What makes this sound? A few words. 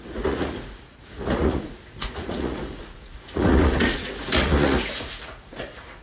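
cloth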